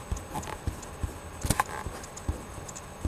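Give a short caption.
Irregular light clicks and knocks, coming singly and in small clusters.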